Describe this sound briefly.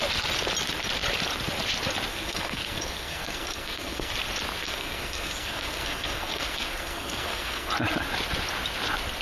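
Dry fallen leaves and dead bracken rustling and crunching underfoot as dogs' paws and a walker's footsteps move through woodland litter, a steady stream of small irregular crackles.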